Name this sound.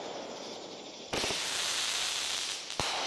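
firework cake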